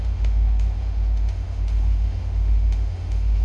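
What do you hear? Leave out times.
VIA Rail diesel-hauled passenger trains moving slowly through a rail yard, giving a heavy, uneven low rumble. A few short hisses come through.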